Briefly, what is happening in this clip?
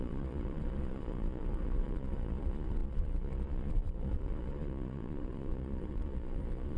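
Steady road and engine noise inside a Honda CR-Z's cabin while cruising, mostly low in pitch and unchanging.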